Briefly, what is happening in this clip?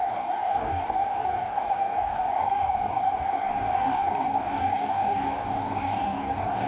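Running noise inside an SMRT C151B metro train: a steady high whine with higher overtones over a low rumble of wheels on rail.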